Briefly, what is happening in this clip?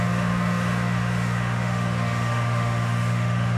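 Diesel engine of a continuous welded rail train running with a steady deep hum as the rail-laden flatcars and yellow unloading car move slowly past.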